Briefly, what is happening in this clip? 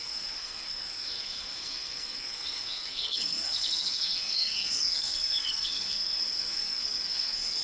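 Rainforest ambience.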